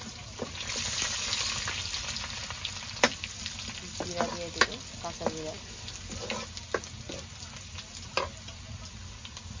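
Oil sizzling in a blackened iron karai as a steel ladle stirs sliced onion for tempering dal, with the ladle clicking and scraping against the pan. The sizzle swells about half a second in, and the clicks come irregularly, a few every couple of seconds.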